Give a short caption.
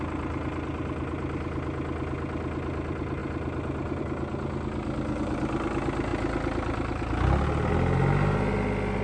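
New Holland TN75 tractor's diesel engine idling steadily with a clattering run.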